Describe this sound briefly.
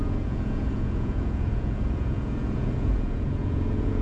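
A 1994 Ford Explorer's 4.0-litre V6 engine running under load as the truck pushes through deep, packed snow, the revs rising and falling.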